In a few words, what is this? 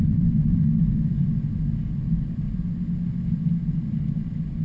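truck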